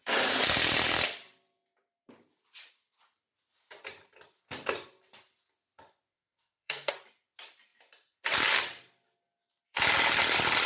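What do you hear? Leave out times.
Cordless impact driver in short hammering runs, tightening the bolts that hold a lawn mower engine to the deck.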